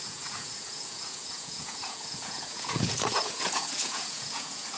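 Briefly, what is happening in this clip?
Crickets chirping steadily in a fast pulsing trill, with soft scuffs and footfalls of a dog, goats and horses moving over the pasture ground.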